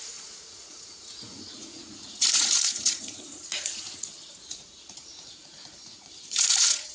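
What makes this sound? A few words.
pouring sago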